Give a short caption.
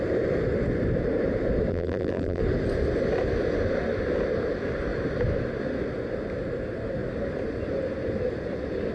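Steady rushing wind noise on the microphone of a camera moving along a city street, over a continuous low rumble.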